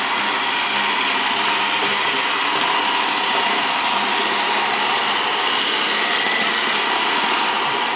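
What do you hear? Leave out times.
Robot vacuum cleaner running steadily: a constant motor whine over a hiss.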